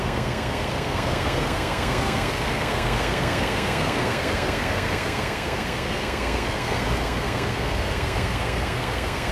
同安渡頭, Kinmen County - Small pier
Small pier, Chicken sounds, Sound of the waves
Zoom H2n MS+XY